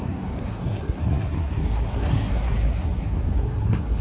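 Wind buffeting the microphone on the deck of a sailboat under sail, a steady low rumble, with the rush of the sea alongside. A single light click about three and a half seconds in.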